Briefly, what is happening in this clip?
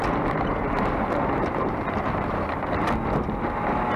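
Car engine accelerating hard on a dirt course, heard from inside the cabin: its pitch rises again and again through the gears under a steady rush of tyre and wind noise, with frequent sharp clicks and knocks.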